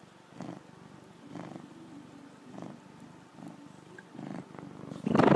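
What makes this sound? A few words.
cat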